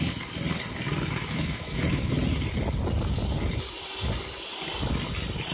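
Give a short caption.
Electric hand mixer running steadily, its beaters creaming butter and sugar in a plastic bowl.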